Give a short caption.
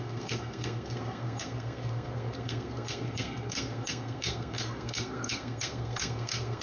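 Cotton swab scrubbing the spring terminals in a remote control's battery compartment, cleaning off leaked alkaline battery corrosion.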